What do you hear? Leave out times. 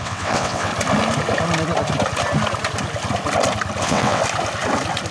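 Many fish thrashing in a seine net drawn tight at the water's surface, a continuous patter of small splashes and slaps.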